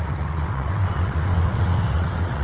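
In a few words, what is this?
vehicle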